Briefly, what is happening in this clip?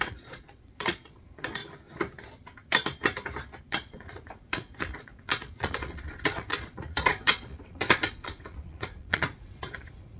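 Irregular metal clicks and clinks of a hand tool working the nut on the wheel's axle bolt of a steel wheelbarrow frame.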